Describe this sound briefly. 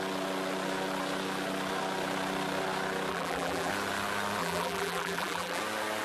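Airboat's engine and caged air propeller running hard, a loud steady drone under the rush of air.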